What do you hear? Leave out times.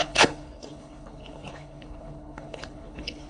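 Close-miked eating sounds: chewing chicken noodles with meatballs (mie ayam bakso), with many small wet clicks and a few louder sharp mouth sounds, about five spread through.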